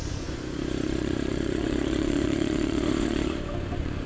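Motorcycle engine running as the bike rides along, over steady road and wind noise; its drone grows stronger about half a second in and eases after about three and a half seconds.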